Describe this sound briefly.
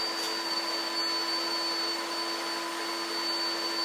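Power drill running steadily, driving the lift of a K'nex roller coaster.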